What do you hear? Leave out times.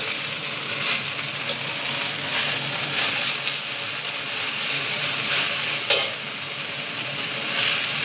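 Native spinach sizzling in a hot wok as it is stir-fried: a steady frying hiss.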